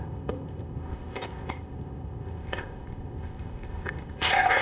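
Snap ring pliers working a steel wheel-bearing snap ring out of a rusted steering knuckle: a few light metal clicks, then about four and a half seconds in a sharp metallic clink that rings briefly as the ring springs loose.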